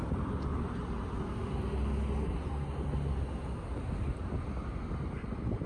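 Light road traffic on a city street, with wind rumbling on the microphone. A car's engine passes by about halfway through.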